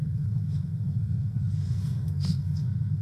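Steady low background rumble of room tone, with a couple of faint soft breaths from a tearful woman a little past the middle.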